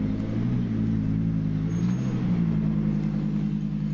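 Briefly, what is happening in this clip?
Supercar engine revving: the revs fall away, a few short blips follow.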